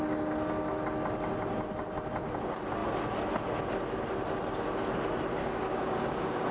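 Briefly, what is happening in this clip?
Volumetric concrete mixer running, its auger churning rock, sand, cement and water into wet concrete that slides down the chute: a loud, steady mechanical rattle and churn with a few steady whining tones over it.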